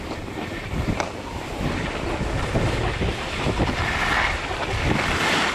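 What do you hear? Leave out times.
Wind buffeting the GoPro's microphone as a skier heads downhill, with skis hissing over groomed snow.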